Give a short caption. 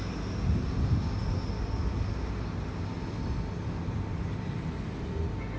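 Steady low hum of machine-shop machinery running.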